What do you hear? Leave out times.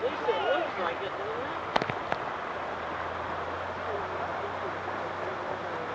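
Distant SUV driving slowly through a flooded road.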